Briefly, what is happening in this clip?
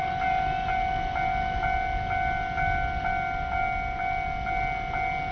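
DT668 steam locomotive running with its train, a steady rhythmic beat under a continuous high ringing tone.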